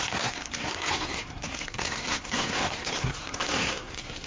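Clear plastic packaging crinkling and rustling as it is handled, in irregular crackles that thin out near the end.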